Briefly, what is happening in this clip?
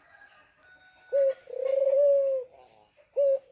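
White ringed turtle dove (puter) cooing over and over in its two-part call: a short clipped note.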